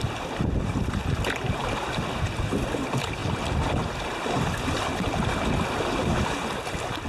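Creek water rushing and splashing along the side of a moving canoe in a riffle, with wind buffeting the microphone.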